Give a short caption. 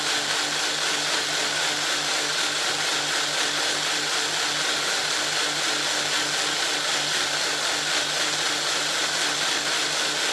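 Countertop blender running steadily, blending a thick hemp-seed and herb dressing.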